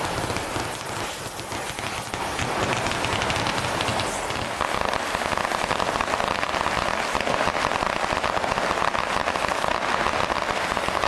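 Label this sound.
firecrackers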